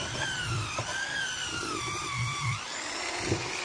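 Handheld electric angle grinder with a wire wheel brush scrubbing rust off a metal grinder housing. The motor's whine wavers up and down as the brush is pressed in and eased off, and rises sharply near the end of the third second as the load comes off.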